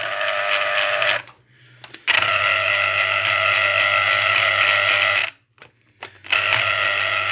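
Yelmo EX 1303 electric citrus juicer's motor running as an orange half is pressed onto the reamer: a steady whine with a low hum. It stops twice for about a second and starts again, as the reamer switches direction.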